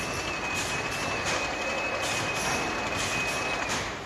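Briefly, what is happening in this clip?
Automated candle-refill production line running: a conveyor carrying plastic cups, with a steady mechanical noise and frequent clicks and knocks.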